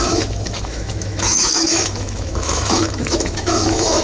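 Metal ladle stirring thick, simmering ragda (white pea curry) in a metal pan, with one louder stroke about one and a half seconds in.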